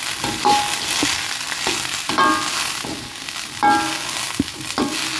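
Tempeh and tofu cubes with whole chillies sizzling in a wok while a spatula stirs and scrapes through them. The spatula knocks against the pan, three times with a short ringing clink.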